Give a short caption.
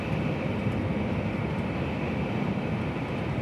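Steady drone of an HGV lorry's engine and tyres heard inside the cab while cruising at motorway speed.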